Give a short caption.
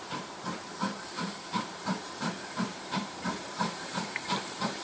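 GWR 4500 class 2-6-2 prairie tank steam locomotive working a train.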